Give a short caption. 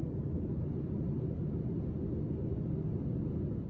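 Steady low rumble of airflow and engine noise inside the cabin of a Boeing 787-9 airliner in cruise.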